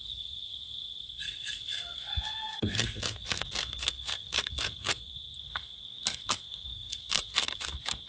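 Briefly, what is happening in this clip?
A steady high-pitched insect drone.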